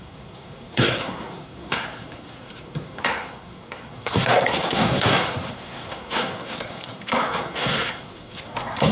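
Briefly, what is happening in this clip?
A cat scratching, tapping and pawing at a cardboard box.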